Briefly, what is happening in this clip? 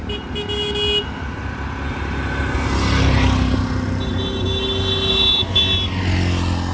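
Motor vehicles passing one after another on a paved road, each swelling up and fading away, about five pass-bys.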